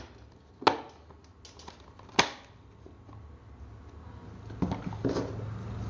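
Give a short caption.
A table fan's plastic motor housing covers being handled and fitted around its electric motor: irregular clicks, taps and knocks of plastic against plastic and metal.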